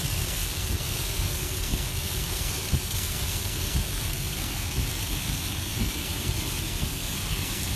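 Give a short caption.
Heavy rain on a Tesla and its tyres hissing through water on a soaked highway at about 60 mph, heard inside the cabin: a steady rushing noise over a deep rumble.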